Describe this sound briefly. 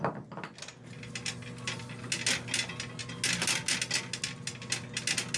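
Hammer blows and metal clinking on a rusted old bicycle's crank and pedal as they are knocked and worked loose with hand tools: irregular sharp knocks and rattles.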